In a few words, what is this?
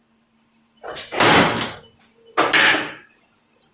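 door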